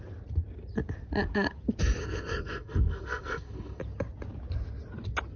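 Horse snuffling and breathing at close range, short noisy puffs, with scattered light knocks and rustles.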